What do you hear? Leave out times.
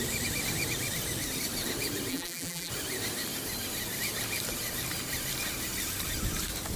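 Outdoor ambience: uneven wind noise buffeting the microphone.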